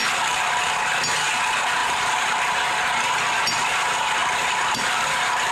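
Small gas engine of a 30-ton hydraulic log splitter running steadily, with a few faint short ticks over it.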